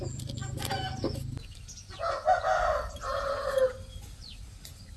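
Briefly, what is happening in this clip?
Chickens clucking repeatedly in short calls.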